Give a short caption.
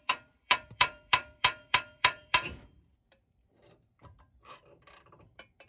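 Hammer striking a steel steering knuckle.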